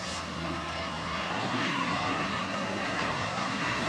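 Steady drone of a distant engine-driven vehicle, swelling slightly about two seconds in.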